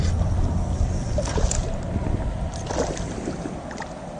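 Low rumble on a chest-mounted camera's microphone, from wind and handling while the angler works a hooked fish, fading after the first second or two, with a few faint clicks and rustles.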